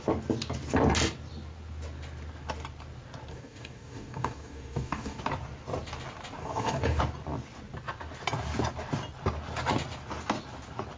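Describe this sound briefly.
Plastic clicks and knocks from a Lexmark MS310/MS510 printer drum unit being handled and its parts fitted back together by hand.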